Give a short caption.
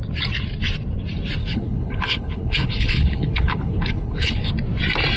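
Irregular scrapes and sharp clicks from a fishing kayak and its fittings as it moves on the water, over a faint low rumble.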